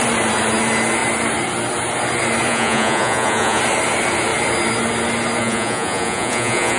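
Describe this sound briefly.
Shark upright vacuum cleaner running on carpet, a steady motor drone that swells and eases slightly as it is pushed back and forth.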